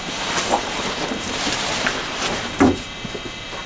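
Light handling noises of a fold-out camper trailer being set up: faint rustles and small clicks, with one sharp knock about three quarters of the way through.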